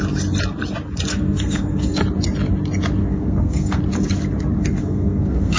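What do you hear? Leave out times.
Hard clear ice crunching in irregular sharp cracks.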